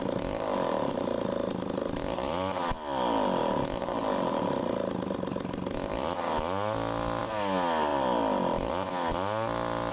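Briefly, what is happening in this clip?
Homelite C-51 two-stroke chainsaw with a fresh engine running.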